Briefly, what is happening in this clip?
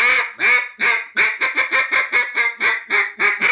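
Mallard quacking in rapid runs of short, loud quacks, broken by two brief pauses.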